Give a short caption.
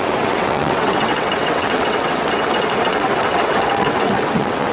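81500CZ overedging sewing machine stitching a thick rope onto a net border, a rapid, even clatter of the needle and feed.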